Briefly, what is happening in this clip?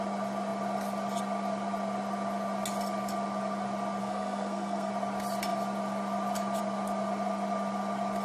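A kitchen appliance hums steadily, with a low drone and a couple of higher steady tones.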